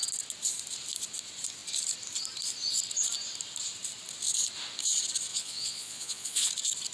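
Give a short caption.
Foil wrapper of a chewing-gum stick crinkling as fingers peel it open: a run of light, irregular crackles.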